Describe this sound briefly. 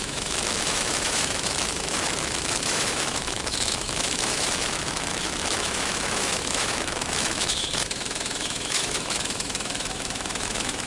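Go-kart engine running at racing speed, its pitch rising and falling, under heavy wind rush on the microphone.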